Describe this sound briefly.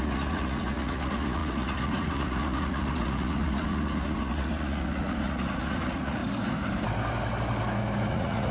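Diesel engines of heavy earthmoving machinery (bulldozer and dump trucks) running steadily.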